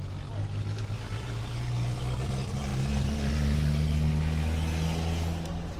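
An engine running close by, its low hum growing louder over the first few seconds, changing pitch about halfway through and fading near the end.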